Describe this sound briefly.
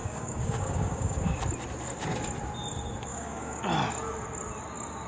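Insects chirring steadily.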